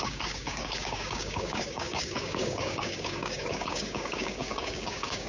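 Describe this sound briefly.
Horse's hoofbeats on a gravel trail.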